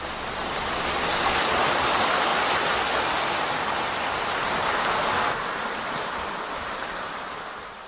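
Fast-flowing floodwater in a creek, a steady rushing sound; it turns duller about five and a half seconds in and fades near the end.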